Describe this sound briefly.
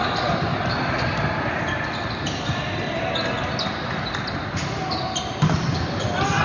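Indoor volleyball rally in a large sports hall: the ball being served and struck, sharp hits and shoe sounds on the court, with players and spectators calling out.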